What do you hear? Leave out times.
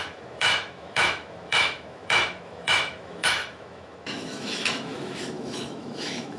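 Hand hammer forging a red-hot wrought iron and steel knife blade on an anvil.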